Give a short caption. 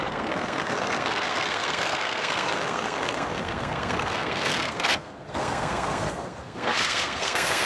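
Strong wind buffeting a phone's microphone.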